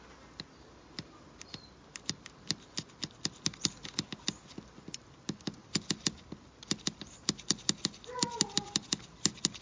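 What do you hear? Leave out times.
Small metal clicks and rattles from a dimple lock cylinder worked by hand, its core being jiggled to free a top pin trapped in the circlip channel.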